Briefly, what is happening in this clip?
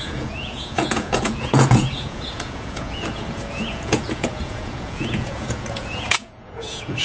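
Irregular clicks and light knocks of a screwdriver and hands working over an open sheet-metal chassis during a teardown.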